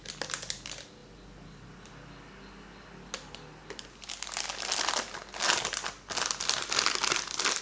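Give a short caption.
Thin plastic crinkling in bouts.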